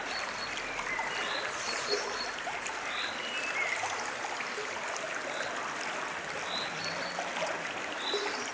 Klosterberg, Bad Berka, Deutschland - Beneath the Ilm Bridge #2
*Recording technique: ORTF inverted close to riverbank.
SOUND character: Palpable tones, forms, gestures and textures in sound. Dotted vocalizations of birds and occasional vehicular traffic.
The Ilm is a 128.7 kilometers (80.0 mi) long river in Thuringia, Germany. It is a left tributary of the Saale, into which it flows in Großheringen near Bad Kösen.
Towns along the Ilm are Ilmenau, Stadtilm, Kranichfeld, Bad Berka, Weimar, Apolda and Bad Sulza.
In the valley of Ilm river runs the federal motorway 87 from Ilmenau to Leipzig and two railways: the Thuringian Railway between Großheringen and Weimar and the Weimar–Kranichfeld railway. Part of the Nuremberg–Erfurt high-speed railway also runs through the upper part of the valley near Ilmenau.
*Recording and monitoring gear: Zoom F4 Field Recorder, RODE M5 MP, Beyerdynamic DT 770 PRO/ DT 1990 PRO.